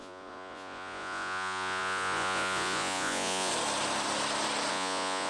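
Audi A6 C6 with the 4.2-litre V8 accelerating toward the listener, its engine note rising in pitch, then dropping about three seconds in and holding steady, with loud tyre hiss on the wet road.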